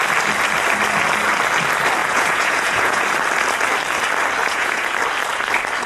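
Concert hall audience applauding steadily. The applause dies away right at the end.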